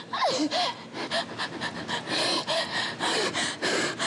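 A woman breathing in rapid, heavy gasps, about four a second, with a few short whimpers: hyperventilating in a fit of hysterics.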